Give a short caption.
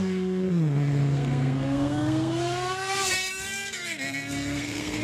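Superbikes riding past one after another at speed, their engines running high with the note dropping in steps.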